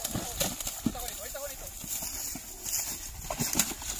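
Horse hooves on wet, muddy ground: a few irregular dull thuds as the horses step through the mud.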